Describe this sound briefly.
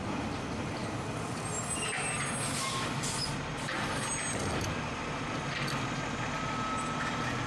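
Garbage truck engine running as it moves slowly along the street, with a dozen or so short, sharp hisses and knocks scattered through it.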